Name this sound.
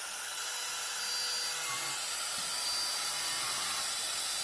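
rotary carving tool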